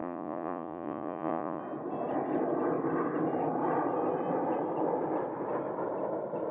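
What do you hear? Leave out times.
Jet noise from the Red Arrows' BAE Hawk T1 trainers and their Rolls-Royce Turbomeca Adour turbofans as they fly the display overhead.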